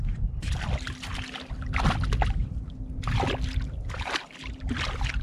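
Water splashing and sloshing in irregular bursts as a hooked perch thrashes at the surface beside the boat while being reeled in, over a low rumble and a faint steady hum.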